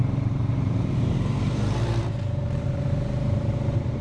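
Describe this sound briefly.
ATV engine running up close, revving as the quad pulls away.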